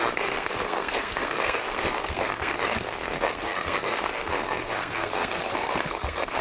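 Horses walking on a path covered in dry fallen leaves: hooves scuffing and rustling through the leaves, a continuous rustle with many soft, irregular knocks.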